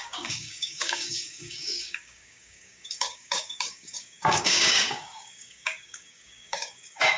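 Metal spoon scraping and clinking against an aluminium idli mould plate as rava idli batter is spooned into the cups. Soft scrapes come first, then separate clinks, with the loudest clatter a little before the middle.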